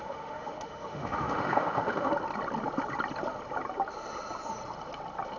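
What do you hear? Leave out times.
Scuba regulator breathing underwater. A short hiss comes as each breath is drawn.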